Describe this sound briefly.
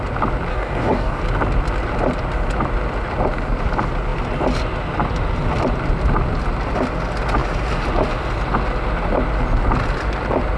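Car cabin noise while driving on wet streets in rain.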